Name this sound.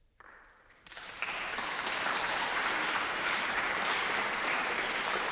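audience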